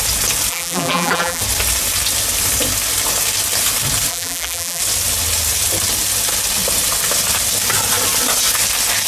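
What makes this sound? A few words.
frying food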